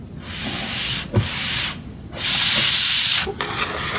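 Audio-drama Foley of a stack of paper pages being rustled and slid: two long swishes, the second building up, with a light tap between them.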